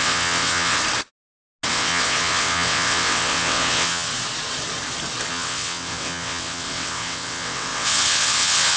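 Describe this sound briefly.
Minced meat sizzling as it is fried down in oil in a wok.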